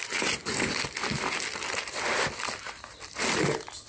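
Crinkling and rustling of a cardboard piñata's crepe-paper covering as hands grip it and work at it to make holes, with some paper tearing. A brief, slightly louder low sound comes about three and a half seconds in.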